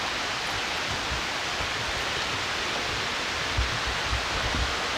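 Steady rush of a rocky woodland stream flowing over stones, with a few low bumps on the microphone about four seconds in.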